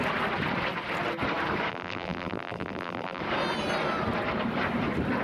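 MiG-17 jet fighter flying past overhead, its turbojet engine making a loud, steady rush of noise.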